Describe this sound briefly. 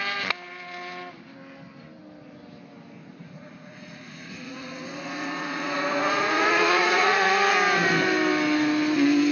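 Sport motorcycles at speed on a race track, engines climbing in pitch and dropping back with each upshift as they accelerate through the gears and grow louder.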